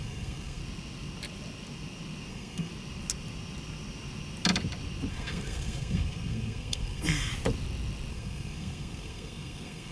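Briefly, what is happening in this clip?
A flathead catfish being landed in a net from a boat.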